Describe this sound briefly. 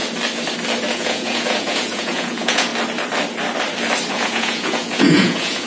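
Whiteboard eraser (duster) rubbing back and forth across a whiteboard in quick scrubbing strokes, over a faint steady hum.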